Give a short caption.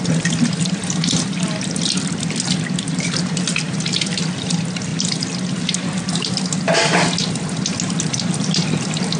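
Kitchen tap running onto a squid held under it and into a bowl in a stainless steel sink, with irregular splashes and drips as the squid is rinsed and rubbed by hand.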